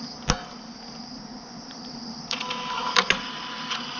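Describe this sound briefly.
Steady chirring of crickets. Over it come sharp clicks from a fibre-optic fusion splicer being closed and worked.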